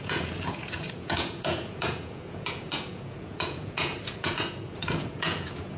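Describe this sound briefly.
Metal spoon clinking against a ceramic bowl.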